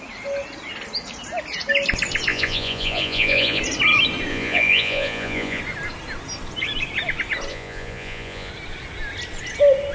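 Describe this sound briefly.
Several birds chirping and trilling.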